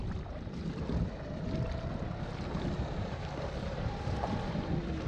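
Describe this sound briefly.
Wind buffeting the microphone over the distant drone of a John Deere tractor's diesel engine plowing under load.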